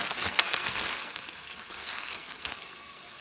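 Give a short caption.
A plastic bag crinkling as frozen berries are tipped out of it, the hard frozen berries clattering into a stainless steel pot.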